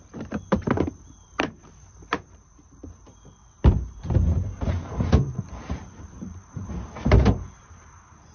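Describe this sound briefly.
Steady high-pitched insect chorus.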